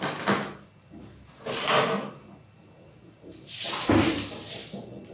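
Stiff chart paper being handled, folded and slid across a tabletop, in several separate rustles, with a dull thump on the table about three quarters of the way through.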